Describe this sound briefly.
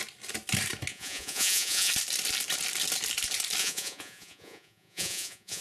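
Foil trading-card booster pack being crinkled and torn open.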